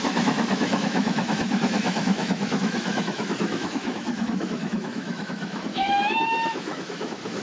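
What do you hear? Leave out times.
Steam locomotive running with a steady hiss of steam, growing louder.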